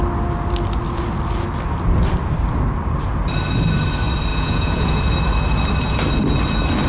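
School bell ringing: a steady, faint, high electric ring that starts about three and a half seconds in and keeps going.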